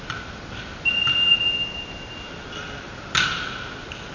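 A referee's whistle gives one steady, high blast of about a second and a half. About two seconds later a volleyball is struck hard by hand for a serve: a single sharp smack that echoes around the sports hall.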